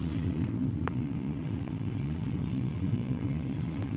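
Steady low rumble of engine and road noise inside the cabin of a Mahindra XUV300 while driving, with two faint clicks, one about half a second in and one near the end.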